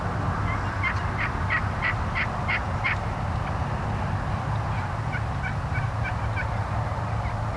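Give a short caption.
Wild turkeys calling in runs of short, evenly spaced notes.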